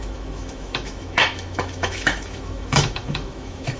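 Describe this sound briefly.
Panini Prizm basketball trading cards being handled and sorted by hand: irregular sharp clicks and light taps as cards are flipped, slid and set down, over a low steady hum.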